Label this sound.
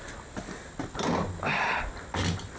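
jack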